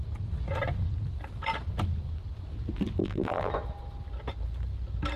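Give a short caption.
Irregular metal clanks and knocks, some ringing briefly, as a log is levered and shifted into place under a portable sawmill's rails.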